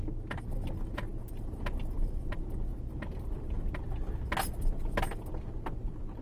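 Truck rolling slowly over a rough grassy track, heard inside the cab: a steady low engine and road rumble with irregular light clicks and rattles in the cab as it bumps along, a few louder ones about four and a half seconds in.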